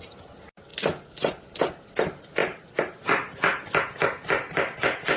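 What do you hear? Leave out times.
Kitchen knife slicing zucchini on a wooden cutting board.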